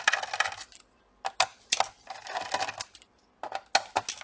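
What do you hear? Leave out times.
Clicks and clattering of hard plastic laptop parts being handled and fitted by hand.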